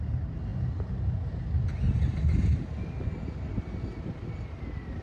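Town street traffic: a steady low rumble of car engines and tyres, with a car passing louder about two to two and a half seconds in, followed by a faint whine that slowly falls in pitch.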